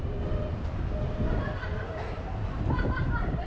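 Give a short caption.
An open tuk-tuk in motion: a continuous low rumble and rattle from the wheels and frame over a stone-paved street, with a faint steady motor hum.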